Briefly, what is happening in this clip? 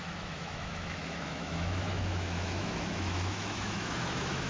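Land Rover Discovery engines pulling under load through fords, with water rushing and splashing around the wheels. It opens with a loud hissing spray as one vehicle charges into the water, and the engine note rises and falls as the drivers work through the crossings.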